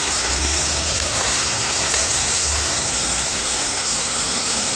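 Chicken breasts with chorizo and fajita vegetables sizzling steadily on a hot Blackstone flat-top griddle.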